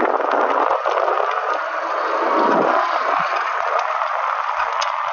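Steady rolling noise of a bicycle riding on pavement, with a few light clicks and rattles.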